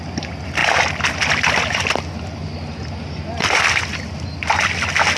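Water splashing in three short bursts as fish thrash in a net being emptied by hand, with quick slaps within each burst.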